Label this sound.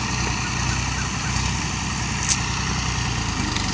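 tractor engine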